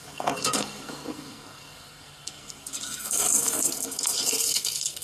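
Gulab jamun balls frying in hot oil, the oil sizzling and bubbling as they are scooped through it with a wire-mesh strainer, with a short metal scrape against the pan about half a second in. The sizzle grows louder and crackles from about three seconds in.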